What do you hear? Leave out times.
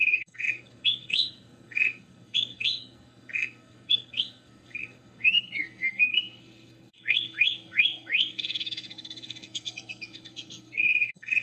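Ruby-throated bulbul (kutilang emas) singing.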